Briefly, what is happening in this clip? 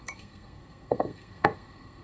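Painting materials being handled on a work table: scattered light taps and clinks, a few with a short glassy ring.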